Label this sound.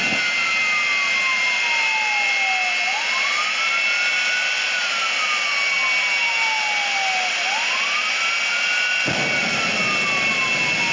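jet engine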